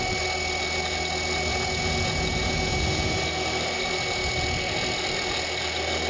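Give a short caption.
Align T-Rex 500 RC helicopter in flight, heard from a camera mounted on the airframe: a steady whine and hum of motor, gears and rotor.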